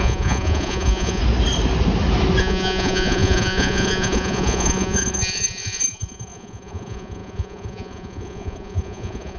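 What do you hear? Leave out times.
Hiroshima streetcars running through a tram stop: a loud rumble of steel wheels on the rails.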